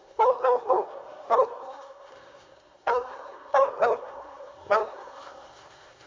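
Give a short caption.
Hunting laika barking at a pine marten treed in a birch.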